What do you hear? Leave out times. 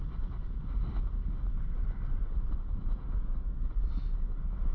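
Wind buffeting the microphone: a steady, dense low rumble.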